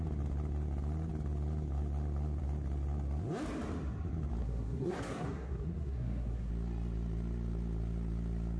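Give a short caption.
BMW M1000RR inline-four through a full Akrapovic Evolution race exhaust, idling on the stand and blipped on the throttle in short revs.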